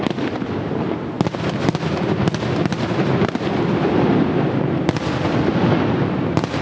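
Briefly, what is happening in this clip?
Fireworks display in a dense, continuous barrage: many sharp shell bursts and bangs in quick succession over a steady rumble, with no pause.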